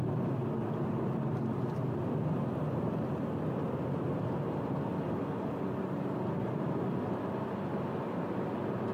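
Steady road and engine noise heard from inside a moving car's cabin: a low, even rumble of tyres on tarmac and the engine at a constant cruise.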